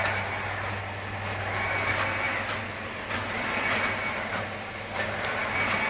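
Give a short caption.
Océ Arizona 350 XT UV flatbed printer printing.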